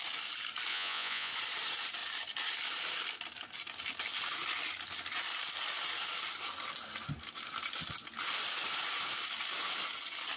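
Tissue-paper wrapping crinkling and rustling as it is pulled open by hand and then crumpled and folded up. The crinkling is continuous, with short lulls about three and seven seconds in.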